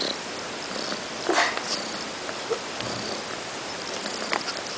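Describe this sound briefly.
Domestic cat purring faintly in a steady rhythm while pawing and kneading a fleece blanket, with soft rustling and a few sharp clicks as its claws catch the fabric.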